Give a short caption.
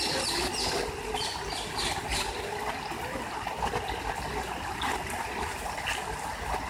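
Water trickling and splashing down the stepped stone basins of a garden fountain.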